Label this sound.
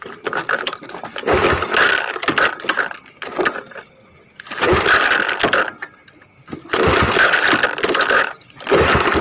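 motorcycle engine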